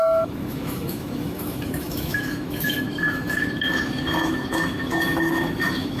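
Hydrogen peroxide poured in a thin stream into an empty glass bottle: faint trickling and drips, with a hollow ringing tone that slowly rises in pitch as the bottle fills. A bell-like chime dies away in the first half second.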